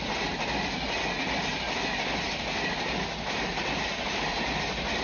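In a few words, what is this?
train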